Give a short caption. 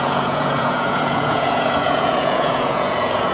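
Radio-controlled scale construction models running, with a wavering electric whine and engine sound.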